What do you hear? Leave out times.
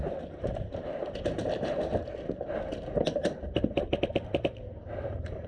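Airsoft gunfire: rapid full-auto strings of shots, burst after burst, some close and loud.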